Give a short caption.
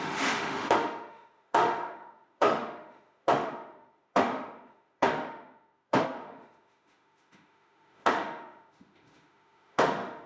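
A hammer striking a wooden wall stud to knock it out of the framing.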